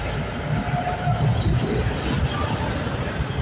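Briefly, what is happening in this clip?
Road traffic noise.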